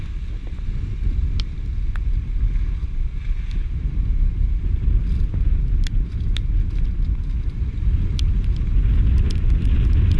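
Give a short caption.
Wind rumbling over the microphone of a camera mounted on the outside of a moving vehicle, mixed with vehicle and tyre noise on a wet trail.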